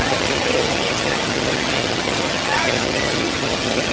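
Ballpark crowd noise: a steady wash of many distant voices from the stands, with no single sound standing out.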